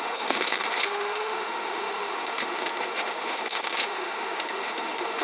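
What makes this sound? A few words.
paper handling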